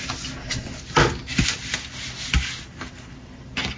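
Paper sticker sheets handled and slid across a desk: faint rustling with a few light taps, the sharpest about a second in.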